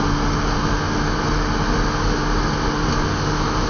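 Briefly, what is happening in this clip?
Yamaha SRViper XTX snowmobile's three-cylinder four-stroke engine running at a steady cruising speed, its pitch holding level throughout.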